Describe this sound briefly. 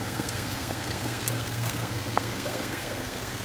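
A pot of soup at a rolling boil on the stove: a steady bubbling hiss with scattered small pops and clicks.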